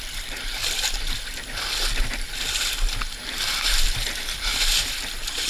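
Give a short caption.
Muddy water sloshing and splashing around a runner's legs as they wade through a flooded trench.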